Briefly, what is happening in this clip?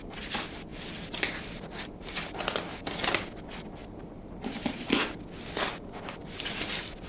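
Scissors snipping through brown packing tape and plastic wrap on a tube-shaped parcel, with irregular crinkling and tearing of the wrapping.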